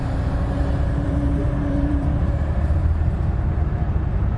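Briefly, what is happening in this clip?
Kobelco crawler excavator's diesel engine running steadily as it digs and lifts soil, a continuous low rumble, with a dump truck's diesel engine running close by.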